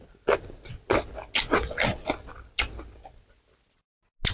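Close-miked mouth chewing crunchy food: a quick run of crisp crunches and mouth smacks for about two and a half seconds, then a pause and one sharp click near the end.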